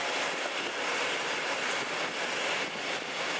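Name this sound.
diesel train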